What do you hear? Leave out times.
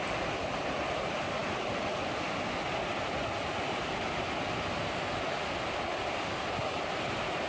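Steady rush of river water pouring over a low-head dam.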